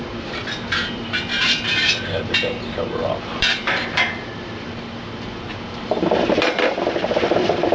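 Metal hookah parts clinking and rattling as they are handled, a few sharp clinks in the first half. Then, from about five and a half seconds in, the water in the hookah base bubbling rapidly as someone draws a drag through the hose.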